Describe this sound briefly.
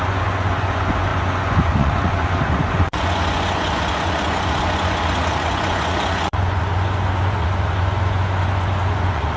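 Diesel railcar engine idling while the train stands in the station, a steady low hum.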